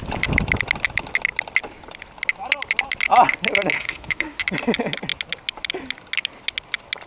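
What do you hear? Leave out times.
Mountain bike clattering and rattling over a rough dirt trail, heard through the rider's action camera: a dense run of fast clicks and rattles.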